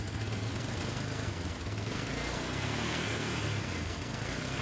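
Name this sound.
ATV engine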